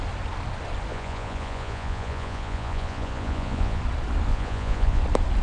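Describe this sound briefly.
Rain-swollen river rushing steadily past the bank: an even rushing hiss over a low rumble.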